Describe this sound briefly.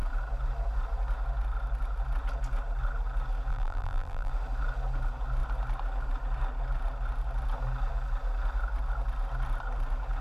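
Sport-fishing boat's engines running with a steady low drone.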